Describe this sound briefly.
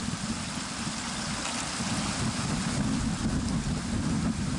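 Wind buffeting the camera microphone: a loud, low rumble that rises and falls in gusts.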